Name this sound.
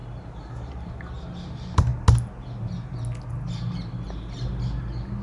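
computer clicks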